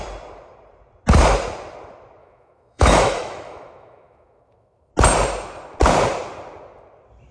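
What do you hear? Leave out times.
Pistol shots fired one at a time, about thirteen in all: a single shot early on, a pause.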